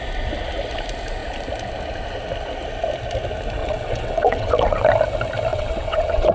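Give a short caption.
Underwater sound picked up through a GoPro's waterproof housing: a muffled, steady hum with gurgling water and several sudden low thumps and knocks as the camera is moved through the water.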